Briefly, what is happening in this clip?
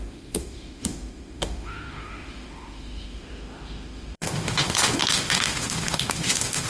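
Slime being pressed and squeezed by hand: sharp pops and crackles from air bubbles in clear blue slime, thinning to sparse soft clicks.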